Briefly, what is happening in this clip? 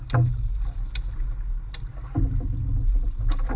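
Small wooden boat in choppy sea: a steady low rumble with irregular knocks and splashes of waves against the hull.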